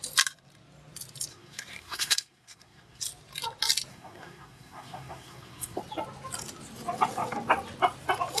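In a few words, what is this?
rooster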